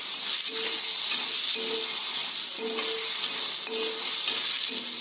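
Chopped tomatoes sizzling in a hot kadai while a metal turner stirs and scrapes them, with short scrapes against the pan about once a second over the steady sizzle.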